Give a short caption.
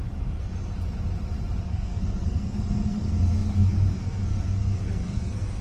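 Steady low rumble of an idling engine.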